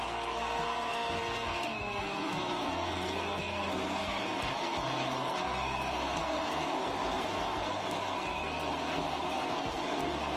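Countertop blender running steadily, blending watermelon and ice into a watermelon smoothie.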